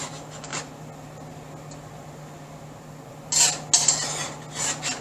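Metal tongs clattering and scraping against a steel wok a few times, starting about three and a half seconds in after a quiet stretch, as pieces are picked out of the stir-fry.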